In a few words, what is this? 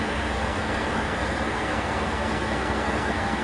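train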